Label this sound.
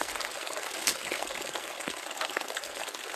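stream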